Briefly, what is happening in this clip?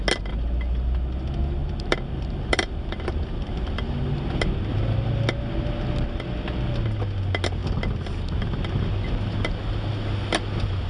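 Suzuki Vitara's engine idling, heard from inside the cab.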